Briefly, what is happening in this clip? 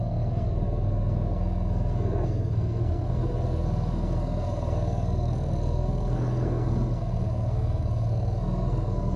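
Outboard motor running steadily at the stern of a small boat, pushing it along at trolling speed.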